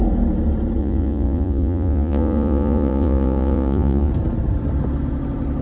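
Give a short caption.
Kubota mini excavator's diesel engine starting on the key and settling to a steady run, heard from inside the cab.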